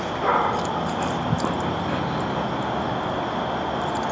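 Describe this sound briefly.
A few faint metallic clinks and jingles of a dog collar's buckle and tags being fastened around a dog's neck.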